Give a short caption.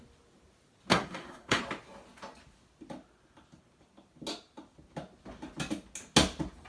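Irregular knocks and clatter of a stainless steel brewing kettle being handled while a power cable is lifted out of it.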